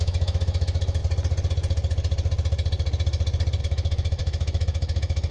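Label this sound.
motorcycle engine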